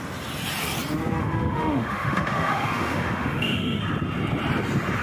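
Steady wind rush and road noise from riding along a road. About a second in, a cow moos once, in a single call that rises and then falls.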